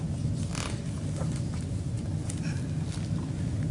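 Steady low rumble, with a soft rustle about a second in as a picture book's page is turned.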